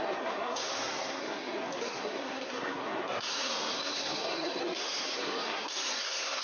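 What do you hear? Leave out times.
Steel longswords clashing in a free fencing bout: several sharp blade-on-blade strikes with ringing metal, echoing in a large hall.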